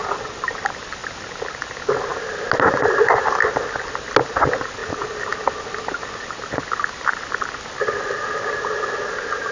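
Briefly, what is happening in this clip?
Underwater sound picked up by a waterproof camcorder's microphone: a muffled, hollow hiss with scattered sharp clicks and crackles, a few of them loud. A faint steady high tone runs under it all.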